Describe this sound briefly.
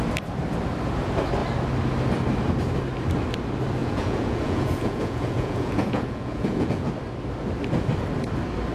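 Onboard running sound of a JR 205 series 1000-subseries electric train: its DC traction motors under field-added excitation control hum steadily over the rumble of the running gear, with scattered clicks of the wheels over rail joints.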